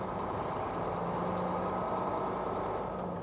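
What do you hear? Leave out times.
A 2015 Mack CXU613 truck's diesel engine running steadily as the truck drives along city streets, heard from inside the cab with road noise and a few sharp clicks.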